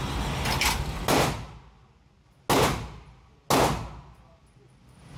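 Gunshots in an indoor shooting range: a softer shot about half a second in, then three loud, sharp cracks, each ringing off the walls as it dies away. Steady background noise fades out about one and a half seconds in.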